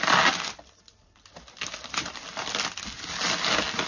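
Loud crinkling and crunching of packing material as a shipping box is unpacked by hand, in two long stretches with a short pause about half a second in.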